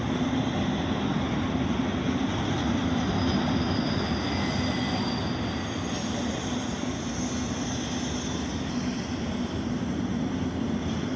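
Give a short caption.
Double-stack intermodal well cars rolling past: a steady loud rumble of steel wheels on rail, with high-pitched wheel squeal that comes and goes.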